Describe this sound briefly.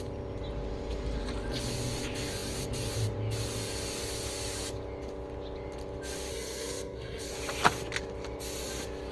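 HVLP spray gun hissing as compressed air atomises paint, in passes broken by pauses where the trigger is let go.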